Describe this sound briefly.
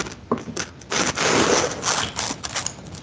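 Paper rustling and crinkling in irregular bursts with short pauses, picked up by an open microphone on a video call.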